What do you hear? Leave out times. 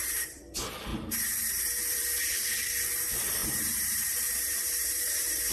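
Pressurised gas hissing steadily through a gas lift valve test bench while casing pressure is applied to the valve under test.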